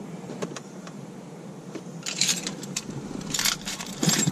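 Car keys on a key fob jangling in the hand, in three short bursts during the second half, over a faint steady low hum.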